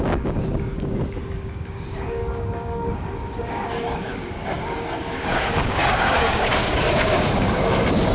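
Jet noise from an L-39 Albatros trainer's single turbofan as it makes a high-speed pass, a loud rushing rumble that dips and then swells louder over the second half.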